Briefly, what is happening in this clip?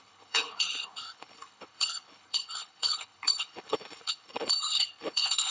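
Kitchen knife scraping and tapping on a ceramic plate, a run of sharp clinks in several clusters, as chopped parsley and garlic are pushed off into a glass blender jar.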